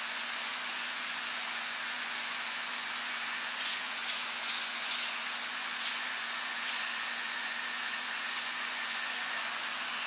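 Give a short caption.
Chorus of night insects, such as crickets, making a steady high-pitched trill with a faint pulsing shimmer above it.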